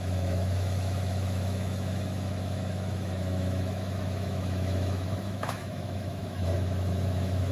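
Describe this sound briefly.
Diesel engine of a Volvo tracked excavator running at a demolition site, its note rising and falling as it works, with two sharp knocks of debris in the latter part.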